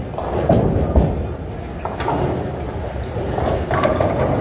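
Bowling alley in play: bowling balls rumbling down the wooden lanes, with pins crashing several times, about a second in, at two seconds and near the end.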